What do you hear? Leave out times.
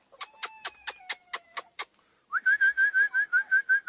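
A bird singing in repeated trilled phrases.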